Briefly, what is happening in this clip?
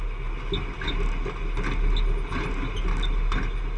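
Jeep driving off-road along a rough dirt trail: a steady low rumble from the running engine and rolling tyres, with sharp knocks and rattles from the bouncing vehicle.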